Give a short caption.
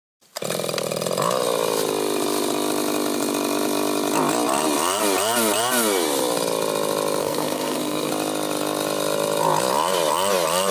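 Small gas engine of a handheld earth auger idling.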